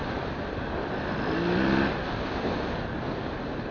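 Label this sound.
motorcycle engine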